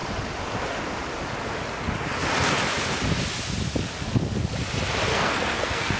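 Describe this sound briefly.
Small surf breaking and washing up a sandy beach, swelling and ebbing, with wind buffeting the microphone.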